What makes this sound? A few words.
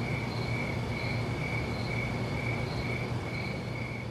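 cricket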